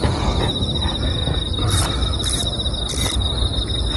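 An insect trilling steadily: a faint, high, fast-pulsing trill, with a few soft ticks around the middle.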